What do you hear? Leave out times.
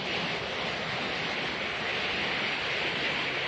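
Waterfall in flood: a steady rush of white water pouring between rocks. The stream is swollen and running fast after days of heavy rain.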